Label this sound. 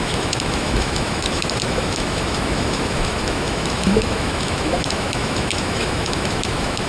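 underwater clicking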